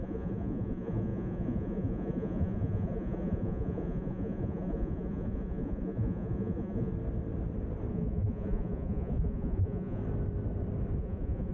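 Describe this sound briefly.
Stock Yamaha Mio scooter's single-cylinder four-stroke engine running at a steady cruise, its hum drifting gently up and down in pitch with small throttle changes.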